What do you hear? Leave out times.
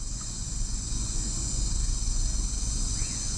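Outdoor ambience: a steady high-pitched insect chorus over a low rumble.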